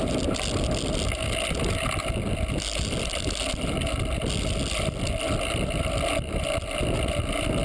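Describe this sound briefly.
Steady rush of wind and riding noise on a cyclocross bike's onboard camera microphone, with many small knocks and rattles from the bike over rough ground.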